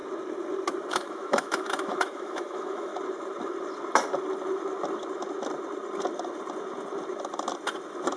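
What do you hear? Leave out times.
Summer toboggan sled running down a stainless-steel trough track: a steady rumble with scattered sharp clicks and knocks.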